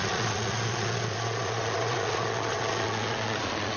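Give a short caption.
DBR-class V8 diesel locomotive hauling a passenger train, loud engine and rail rumble building as it approaches.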